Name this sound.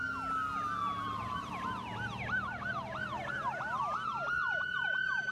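police siren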